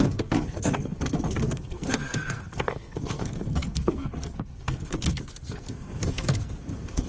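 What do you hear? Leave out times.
Freshly landed mahi-mahi thrashing on the boat deck, its body and tail slapping the deck in a rapid, irregular run of knocks.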